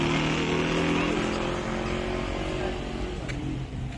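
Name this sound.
vehicle engine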